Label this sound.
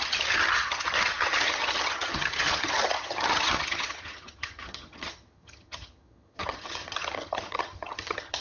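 parchment paper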